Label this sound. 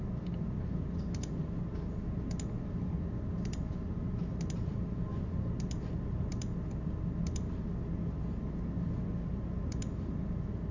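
computer mouse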